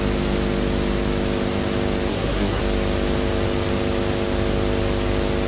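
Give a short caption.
Steady electrical hum with hiss and no other sound: the background noise of a silent film's transfer, which has no soundtrack.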